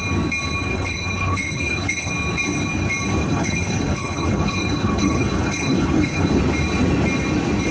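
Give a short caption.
PeruRail passenger train rolling past at close range: a steady rumble of carriages with clacking wheels.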